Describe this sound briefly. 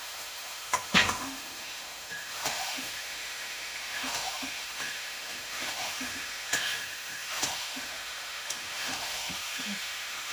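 Potato, broccoli and peas sizzling in oil and spice paste in a metal kadai as a metal spatula stirs them, scraping and knocking against the pan.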